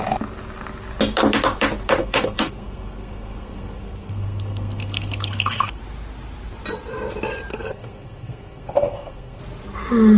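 Coffee-making kitchen sounds: a quick run of sharp clinks of glass and crockery, then a short splashy pour of liquid, with more light clatter and a brief low tone near the end.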